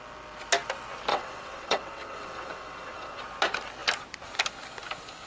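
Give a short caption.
Tape-loading mechanism of a jammed Magnavox VCR clicking: irregular sharp mechanical clicks, some in quick pairs, over a faint steady whine.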